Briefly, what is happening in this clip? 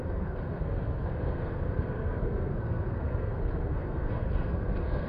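Steady low rumble of distant ocean surf breaking on the shore, an even wash of noise with no distinct events.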